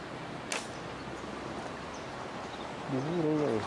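OTT-style hunting slingshot fired once about half a second in: a single sharp snap as the flat bands release an 8 mm steel ball. Near the end, a brief low voiced hum.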